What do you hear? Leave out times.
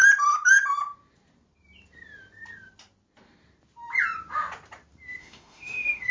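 Caged songbird singing loud whistled phrases.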